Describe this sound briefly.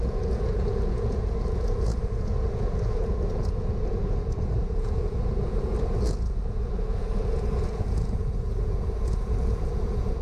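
Wind rushing over a GoPro action camera's microphone on a racing bicycle at speed, loud and continuous, with a steady hum underneath and a few faint ticks.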